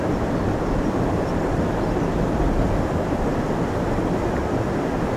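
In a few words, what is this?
wind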